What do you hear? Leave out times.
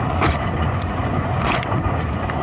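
Dishwasher wash cycle heard from inside the tub: a steady rush of spraying water over a low hum.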